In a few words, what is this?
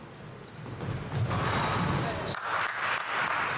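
basketball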